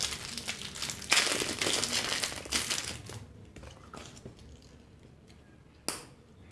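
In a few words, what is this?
candy wrapper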